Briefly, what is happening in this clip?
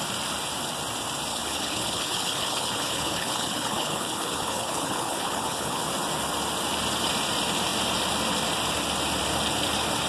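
Water running steadily from a garden hose and pouring into a fountain basin.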